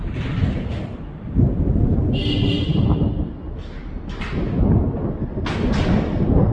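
Wind buffeting and rumbling on an action camera's microphone while riding a scooter, with a few short hissing gusts and a brief high squeal about two seconds in.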